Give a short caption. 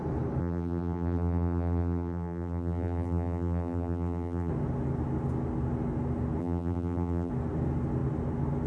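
Cabin noise of a Boeing 737-400 in flight: the steady drone of its CFM56-3 turbofan engines and the airflow.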